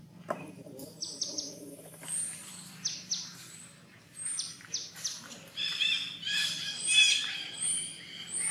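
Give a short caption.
Wild birds chirping faintly.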